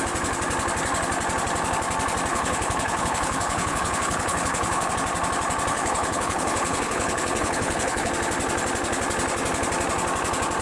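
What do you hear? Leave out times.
8 HP diesel water-pump engine running steadily at a constant speed while it pumps water.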